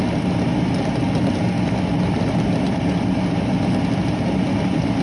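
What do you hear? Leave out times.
Water at a rolling boil in a small stainless steel saucepan of eggs on an electric burner: a steady, low bubbling rumble.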